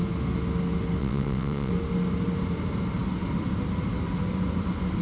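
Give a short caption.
Rolls-Royce Trent 800 turbofan engines of a Boeing 777 running at low power as the airliner taxis, heard from inside the cabin: a steady rumble with a constant high whine.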